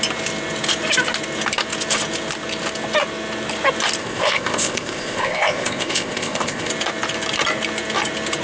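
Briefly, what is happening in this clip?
Hand tools and metal engine parts clicking and clinking irregularly, with a few short squeaks, as bolts and parts are worked loose on the cylinder head of a Chevrolet 4.2 L inline-six.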